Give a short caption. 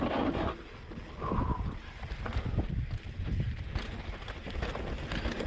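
Wind noise on the camera microphone over the sound of a Yeti mountain bike descending a dirt trail: tyres rolling on dirt and the bike rattling and clattering over bumps.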